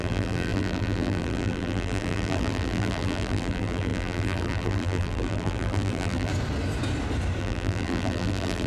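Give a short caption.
Double-stack intermodal freight cars rolling past at close range: a steady, loud rumble of steel wheels on rail with rhythmic clickety-clack over the rail joints.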